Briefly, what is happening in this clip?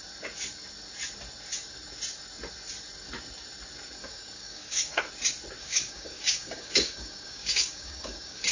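Kitchen knife cutting carrots held in the hand over a bowl.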